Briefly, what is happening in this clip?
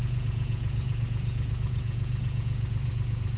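Three-cylinder John Deere tractor diesel running steadily while pulling a two-row potato planter.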